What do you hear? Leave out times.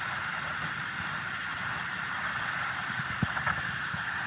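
Water rushing and splashing out of a flooded pickup truck's open door and body as the truck is pulled up out of the water, a steady gushing hiss.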